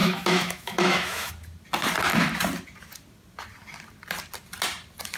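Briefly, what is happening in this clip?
Cardboard shipping box being cut open with scissors and unpacked by hand: irregular scraping, tearing and rustling of cardboard and packing tape, with knocks as the scissors and boxes are set down on a wooden tabletop.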